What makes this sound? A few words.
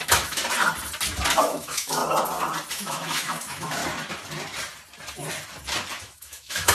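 dog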